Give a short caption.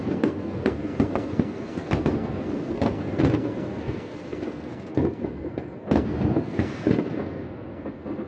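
Many fireworks going off at once across a city: a dense, continuous stream of bangs and crackles over a steady rumble.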